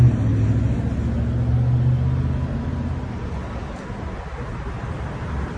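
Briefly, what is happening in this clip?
Road traffic: low hum of slow, queued cars idling and creeping along.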